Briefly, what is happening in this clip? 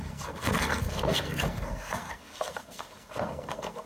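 Cardboard box being opened and handled: a string of knocks, taps and rubbing scrapes of cardboard and the packed plastic device.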